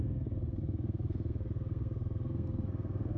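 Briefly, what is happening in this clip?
Off-road dirt bike engine running steadily under varying throttle, close to the camera on the bike being ridden, with knocks and rattles from the bike over the rough trail.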